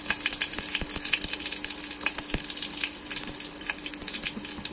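Hot oil sizzling and crackling with scattered sharp pops as a tempering of mustard seeds, green chillies and garlic fries. A brief louder sound comes at the very end.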